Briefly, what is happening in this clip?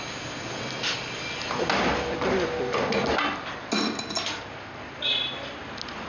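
Automatic wire-straightening, cutting and bending machine for scaffolding G pins running in steady cycles.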